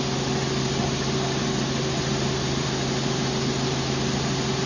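Light helicopter's engine and rotor running steadily in cruise, heard from inside the cabin as a constant drone with a steady low hum.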